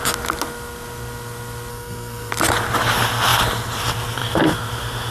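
Handling noise picked up close on a small onboard camera's microphone: a few sharp knocks and bumps, the loudest about two and a half and four and a half seconds in, with scratchy rubbing of clothing or the airframe between them. Underneath, a faint steady low hum begins about a second in.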